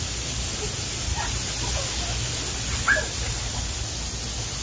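Steady hiss of a lawn sprinkler's water spray, with a few faint short high-pitched calls and one louder brief yelp about three seconds in.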